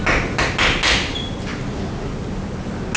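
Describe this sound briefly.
Chalk on a blackboard while writing a word.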